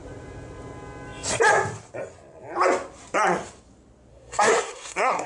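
Dog barking in a run of about six loud, short barks, starting about a second in, at a person staring at it.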